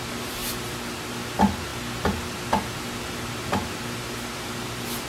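A bristle brush loaded with shellac tapped against the rim of the shellac can four times in quick, uneven succession, with a few faint brush swishes between.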